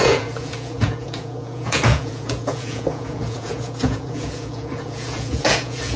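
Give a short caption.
Plastic shaker bottle of garlic salt being shaken and knocked over a bowl of ground meat: a few sharp knocks.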